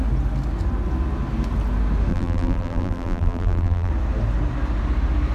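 Steady low rumble of a river cruise boat's engine, heard from on board the moving boat.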